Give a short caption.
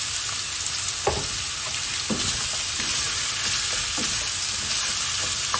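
Sliced onions and carrots sizzling steadily in a frying pan, with a few sharp knocks against the pan.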